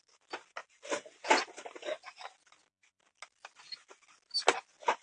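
Small wooden parts being handled: the hinged wooden arms of a homemade stand are moved and set down, giving irregular light clicks, taps and scrapes, with louder knocks about one and a half seconds in and near the end.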